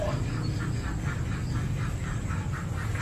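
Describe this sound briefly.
Two cats in a standoff, growling and yowling at each other in low, pulsing calls.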